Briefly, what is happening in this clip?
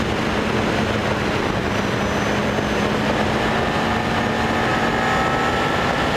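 Road vehicle engine running under way, its pitch slowly rising and falling with the throttle.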